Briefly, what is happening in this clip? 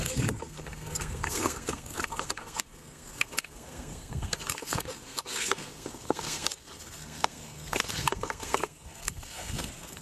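XP Goldmaxx Power metal detector giving short beeps in small clusters as its coil is passed over the dug spot, signalling a metal target in the soil. Between the beeps a spade cuts and turns the turf with crunching, scraping clicks.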